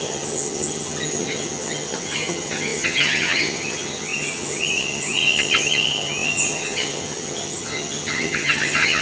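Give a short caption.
Rainforest dawn chorus.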